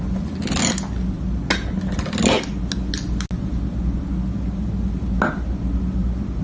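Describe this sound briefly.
Small plastic Play-Doh tools cutting and pressing into soft modelling dough on a wooden tabletop. Soft scrapes come first.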